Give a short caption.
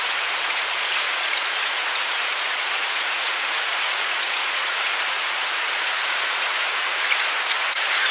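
Steady rush of flowing river water, with scattered small ticks and splashes.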